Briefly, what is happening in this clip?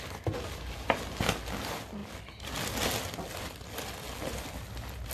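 Bubble wrap and plastic packaging crinkling and rustling as they are handled and pulled apart by hand.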